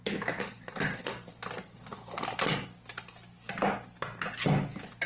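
Irregular clicks and clatter of plastic makeup compacts and cases being picked up and set down while a face powder is picked out among them.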